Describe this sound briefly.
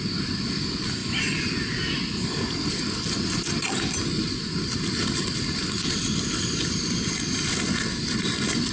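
A steady high insect drone, with scattered sharp clicks and light rattles through it.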